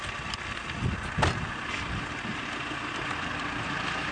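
Wind rumbling on a camcorder microphone, with two short knocks about one and a half seconds in and a faint steady hum in the second half.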